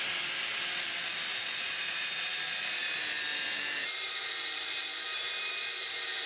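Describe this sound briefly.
Angle grinder cutting through the bottom of a steel boat-trailer support leg.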